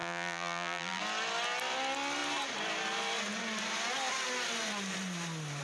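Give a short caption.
Rally car engines driven hard through a bend one after another, first a Ford Escort Mk1, later a Peugeot 106 and a Citroën C2. Each engine's pitch climbs under full throttle and drops sharply on lifts and downshifts. The sound changes abruptly several times as one car gives way to the next.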